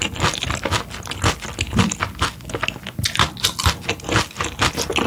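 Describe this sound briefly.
Close-miked chewing of raw large-eyed herring sashimi: a dense run of wet crunches and mouth clicks, with a couple of short lulls.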